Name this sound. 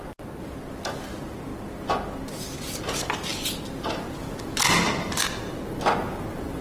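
clock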